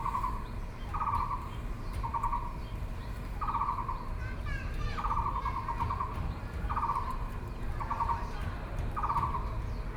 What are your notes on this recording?
Frogs sound, Insects sound, Birdsong